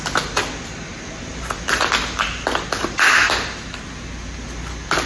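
A deck of tarot cards being shuffled by hand, overhand: irregular clusters of soft card-on-card taps and slides, the sharpest about three seconds in.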